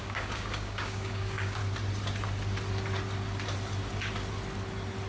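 Supermarket background noise: a steady low hum with scattered light clicks and taps.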